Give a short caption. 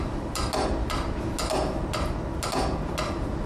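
Several pyramid-shaped mechanical metronomes ticking at different tempos at once, their clicks overlapping in an uneven, shifting pattern.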